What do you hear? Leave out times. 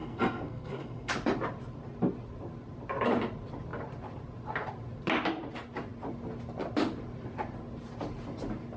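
Scraping, rustling and sharp knocks as an inflatable air-wedge shim is pushed into the seam of a fiberglass mold.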